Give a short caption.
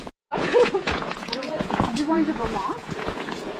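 Hikers' footsteps on loose gravel and rock, with indistinct talking among the group.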